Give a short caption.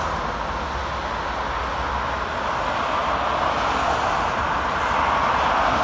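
Motorway traffic passing below: tyre and engine noise of cars and lorries swelling and fading as each goes by, with one passing vehicle's noise dropping away suddenly late on.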